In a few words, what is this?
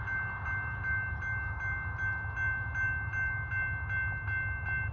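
crossing bell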